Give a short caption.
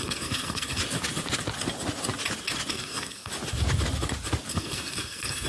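Garden soil being loosened by hand: faint, irregular scratching and small clicks, with a few soft thumps.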